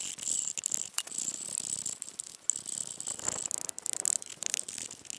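A blade scraping and shaving bark and knot stubs off a wooden pole in short, repeated strokes that come quicker from about four seconds in. A steady high-pitched buzz runs behind it.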